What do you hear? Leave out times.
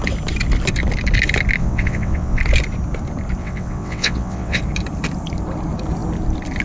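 Wind rumbling on the microphone under scattered sharp clicks, scrapes and rustles of a crappie being handled and unhooked on a kayak.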